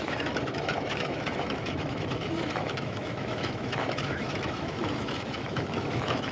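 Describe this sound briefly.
Electric street tram running on its rails.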